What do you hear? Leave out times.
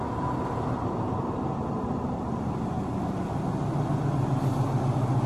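Diesel-hauled intercity passenger train pulling out of the station and passing.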